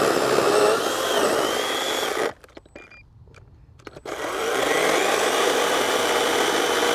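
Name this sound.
chainsaw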